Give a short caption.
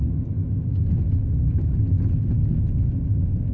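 Car driving along a road: a steady low rumble of engine and tyres, with a few faint clicks.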